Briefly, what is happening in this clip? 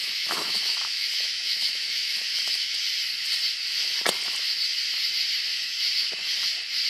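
Steady, high-pitched chorus of night insects with a fast flutter, broken by a few sharp clicks and scuffs as two nine-banded armadillos scuffle on gravel.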